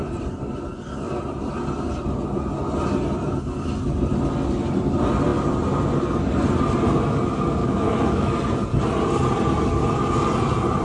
Soundscapes > Nature
Veva flame weeding 05/01/2023
rural-life, farm, flame-weeding